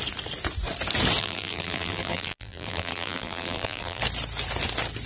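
Dry leaf litter rustling and crackling as hands work among the leaves, over a steady high insect drone.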